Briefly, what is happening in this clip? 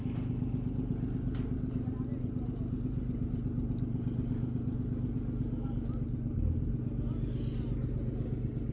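Diesel engine of a river passenger launch running steadily: a loud, even drone with a rapid throb.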